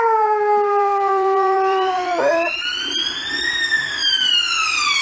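Saluki howling at an emergency vehicle siren: one long howl that drops in pitch at the start, holds steady and breaks off about two and a half seconds in. A siren wail rises and falls under and after it.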